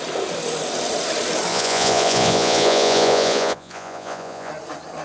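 Loud, even rolling rumble of gauge 1 garden-railway train wheels running on the track, growing louder and stopping abruptly about three and a half seconds in. It is followed by the quicker, softer rhythmic beat of the live steam locomotive under way.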